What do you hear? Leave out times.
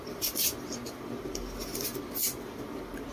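A kitchen knife peeling the skin off a jicama.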